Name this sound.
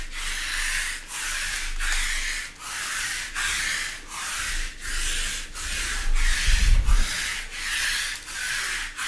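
rubbing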